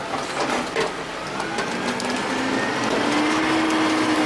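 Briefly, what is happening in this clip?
Hydraulic packer of a DaDee Scorpion full-eject automated side loader garbage truck cycling.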